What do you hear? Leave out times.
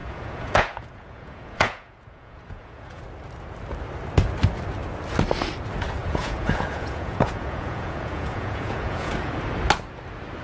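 Wood being chopped.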